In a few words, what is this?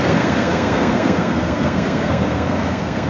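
wind and waves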